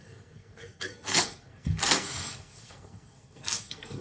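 A mouthful of red wine being sipped and slurped, with air drawn through it in a few short hissing bursts. There is a soft low thump about two seconds in as the wine glass is set down.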